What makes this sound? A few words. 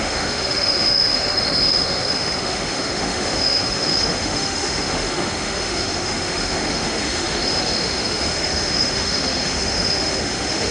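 train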